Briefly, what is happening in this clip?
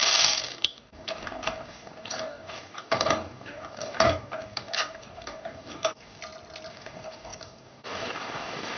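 A spoon stirring pasta in a simmering pot, with irregular clinks, knocks and scrapes against the metal pot.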